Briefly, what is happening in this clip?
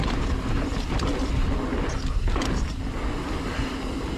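Mountain bike rolling down a rough dirt trail.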